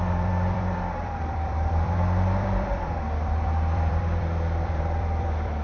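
A vehicle winch pulling a UAZ 4x4 forward on its cable: the winch motor whines steadily, its pitch wavering slightly, over the engine's steady low running. The whine fades near the end.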